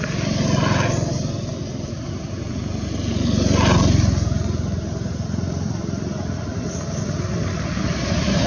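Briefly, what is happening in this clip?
Motor vehicles passing close by.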